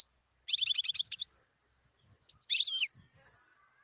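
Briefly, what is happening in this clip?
European goldfinch singing.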